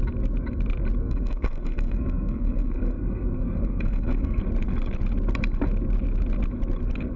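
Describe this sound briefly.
Steady low wind rumble on the microphone of a bicycle-mounted camera during a fast downhill ride, mixed with tyre noise on asphalt, with a few sharp clicks now and then.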